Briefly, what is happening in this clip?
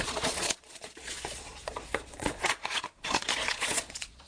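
Trading-card pack wrapper being torn open and crinkled by hand as the cards are slid out.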